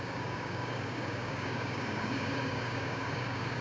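A long, slow breath out, emptying the lungs in a pranayama (pranava prana) breathing exercise, heard as a steady breathy hiss that swells slightly, over a constant low hum.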